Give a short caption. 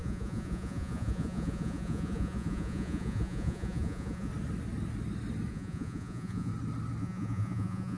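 Ford Mustang's 4.6-litre V8 idling steadily.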